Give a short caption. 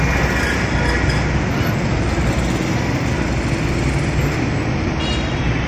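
Steady vehicle and traffic noise: a low engine rumble under an even road hiss, with no single event standing out.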